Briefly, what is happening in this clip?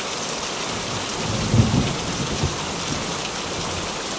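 Steady rain pattering on a tin roof, with thunder.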